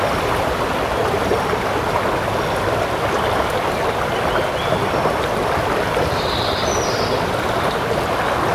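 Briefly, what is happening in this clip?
Steady rushing and trickling of flowing water in a shallow estuary channel, an even sound without pauses.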